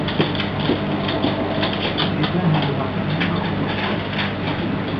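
Heavy rain falling steadily, splashing on wet paving slabs, with the many small sharp ticks of single drops landing.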